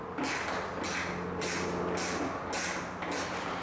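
An open-end wrench loosening a roof-support bolt on a Club Car Precedent golf cart: a run of short metallic scraping strokes, about two a second, over a steady low hum.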